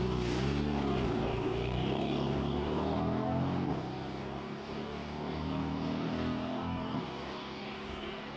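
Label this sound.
car engine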